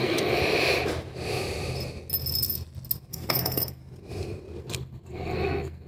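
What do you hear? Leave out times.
Hands working the metal valve body and loose bolts of a ZF 6HP28 automatic transmission on a workbench: irregular clinks, scrapes and rubbing of metal parts.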